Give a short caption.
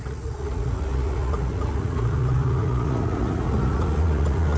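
Truck engine pulling away and accelerating.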